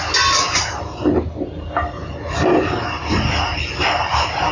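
Wooden spatula stirring and scraping sugar and water in a nonstick frying pan, with a short clatter about half a second in and another sharp knock a little past the middle.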